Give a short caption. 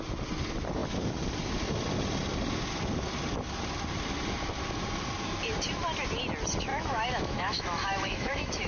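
Steady low rumble of wind and engine noise from riding on a motorbike through town traffic.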